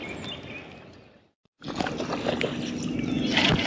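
Outdoor lake background fades out to a moment of silence. It then cuts to the handling of a baitcasting reel and line, with a few sharp clicks, the loudest a little after three and a half seconds, over a steady low hum.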